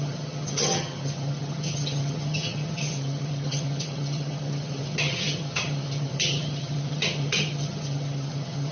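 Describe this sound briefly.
A spatula knocking and scraping against a steel wok while a potato omelette fries, in irregular clusters of sharp clinks. A steady low hum runs underneath.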